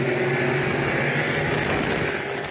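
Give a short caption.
Street stock race cars' engines running hard around a dirt oval, the engine note swelling and easing as the cars go round.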